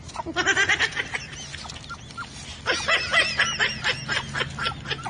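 Short, high-pitched animal calls in two quick spells, about half a second in and again around three seconds in, over light rustling and crackling of dry leaves underfoot.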